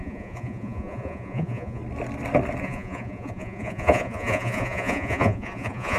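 Thin paper snack bag crinkling and rustling as it is handled and opened, with sharp crackles of paper, busiest in the second half. A steady low hum runs underneath.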